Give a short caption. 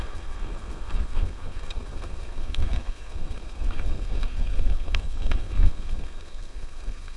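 Wind buffeting the microphone in an uneven low rumble while a Scott Aspect 770 mountain bike rolls over pavement.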